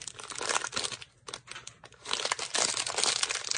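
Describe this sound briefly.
Foil blind bag of a Funko mystery mini crinkling as it is worked and torn open by hand and the figure pulled out. The crinkling comes in several spells with short pauses between them.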